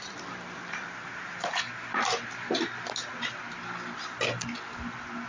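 Thick brownie batter being scraped out of a metal bowl with a spatula and dropped onto parchment paper: faint, scattered wet squishes and scrapes with the odd crinkle of paper.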